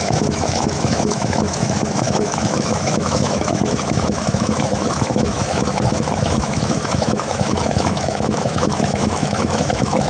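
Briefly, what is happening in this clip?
Hand churner (madani) beating thick cream in a steel bowl: a fast, steady clatter of the churner knocking against the metal, with wet churning, as the cream turns to butter.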